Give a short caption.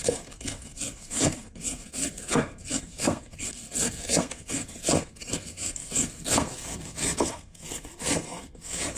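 A large kitchen knife thinly shredding a head of white cabbage on a wooden cutting board.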